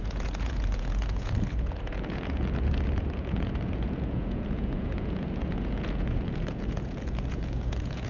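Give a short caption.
Steady rain falling.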